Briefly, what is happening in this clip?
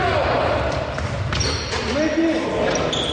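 A basketball bouncing on a hardwood gym floor, with players' voices echoing in a large gymnasium.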